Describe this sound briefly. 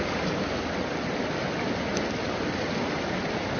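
Shallow mountain stream flowing over rocks: a steady rush of water.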